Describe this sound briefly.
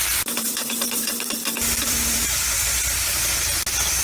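Chopped onions and turmeric sizzling in hot oil in a nonstick frying pan, stirred with a wooden spatula.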